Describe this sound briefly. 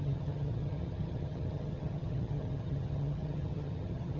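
Steady cabin rumble of an Embraer ERJ-175 taxiing on the ground, its engines at idle, with an even low hum and a few light thumps.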